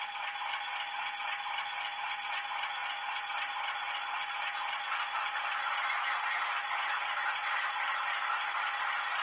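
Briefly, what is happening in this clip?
Diesel engines idling, played by the DCC sound decoders of several OO gauge model locomotives (Class 37, Class 50 and Class 66) through their small speakers, with no bass.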